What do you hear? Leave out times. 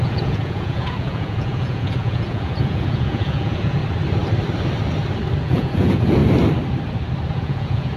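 Road traffic standing in a jam: motorcycle and car engines idling steadily close by.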